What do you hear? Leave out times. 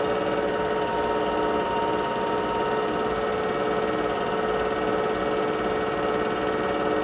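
Regular 8mm film projector running: a steady mechanical whir with several constant humming tones underneath.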